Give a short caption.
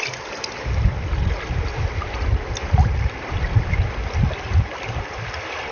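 Shallow river water trickling and splashing.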